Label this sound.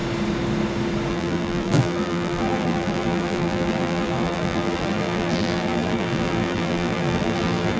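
ventilation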